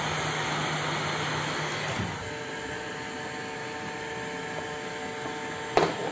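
Electric heat gun blowing steadily. About two seconds in its noise drops to a quieter, steady hum. Two light knocks, one just after the start and one near the end.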